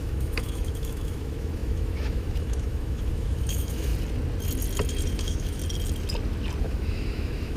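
Scattered small clicks and light rattling as a flathead catfish is unhooked by hand in a mesh landing net, over a low steady rumble.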